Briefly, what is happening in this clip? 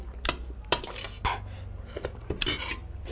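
Fork and spoon clinking and scraping against a stainless steel plate, in many short, sharp clinks, with chewing in between.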